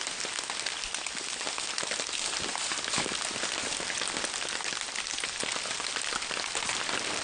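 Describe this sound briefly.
Heavy rain falling steadily, with a dense spatter of individual drops striking close by.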